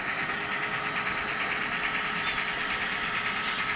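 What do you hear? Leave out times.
N scale model steam locomotive running along the track with its passenger cars: a steady whirr from the motor and gears, made of fast fine ticking, with a thin steady whine.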